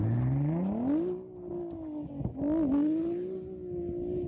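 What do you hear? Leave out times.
Audi B5 S4's twin-turbo V6 revving hard.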